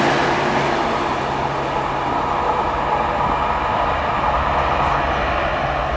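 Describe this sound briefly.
Passenger coaches of an express train rushing past at speed, the wheels clattering over rail joints.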